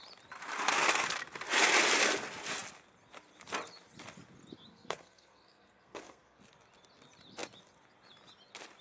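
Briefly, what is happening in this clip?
A wheelbarrow load of stones and garden debris tipped out onto a plastic sheet.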